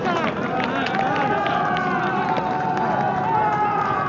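Several voices shouting after a near miss at goal, merging into a long drawn-out cry with a slowly falling pitch, with a few sharp knocks underneath.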